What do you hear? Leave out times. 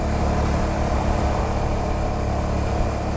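Suzuki SV400S's 90-degree V-twin engine running steadily while riding, with wind and road noise.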